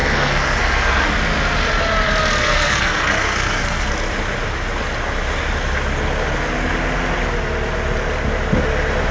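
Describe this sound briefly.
Small lift-truck driving along with its motor running steadily.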